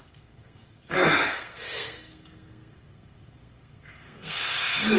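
A man breathing hard from exertion during a dumbbell shoulder set taken to failure. There is a sharp breath in and out about a second in, then a long, loud exhale near the end.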